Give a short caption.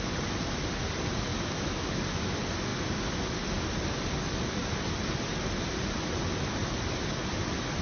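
Water pouring over a small weir into a river pool, an unbroken steady rush.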